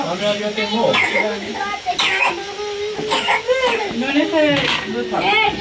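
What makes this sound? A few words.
speech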